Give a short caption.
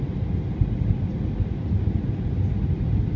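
Steady low rumble inside the cabin of an Airbus A320 on its landing approach: engine and airflow noise heard from a window seat over the wing.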